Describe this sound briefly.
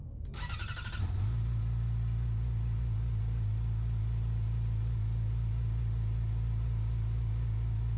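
A 2016 Yamaha R6's inline-four engine on its stock exhaust, cold-started.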